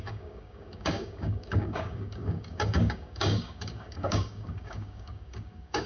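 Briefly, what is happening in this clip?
Carriage locking lever mechanism of an Olivetti Lettera 22 portable typewriter being worked by hand: faint, irregular metallic clicks, about a dozen.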